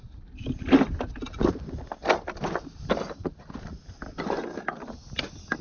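A hiker's boots stepping on hard, wind-rippled snow, with trekking poles. The steps come at an irregular pace.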